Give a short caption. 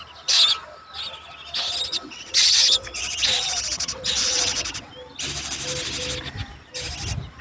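House crow nestlings begging at the nest while a parent feeds them.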